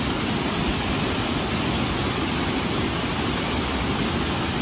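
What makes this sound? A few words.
waterfall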